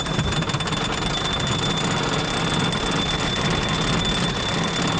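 Wooden roller coaster train being hauled up its chain lift hill: the lift chain and the anti-rollback dogs clatter rapidly and steadily, with a thin steady high whine over it.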